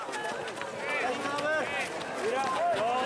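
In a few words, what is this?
shouting voices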